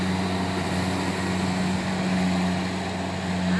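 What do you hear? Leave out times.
Kubota DC70 Plus rice combine harvester running under load as it cuts and threshes: a steady diesel engine hum under the rattle of its header and threshing machinery.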